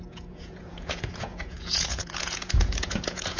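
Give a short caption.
Foil wrapper of a Pokémon card booster pack crinkling and tearing open, in short crackling runs.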